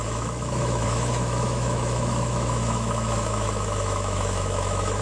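Truck engine idling steadily, a loud unchanging low hum.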